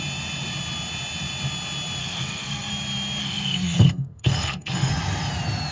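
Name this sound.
drill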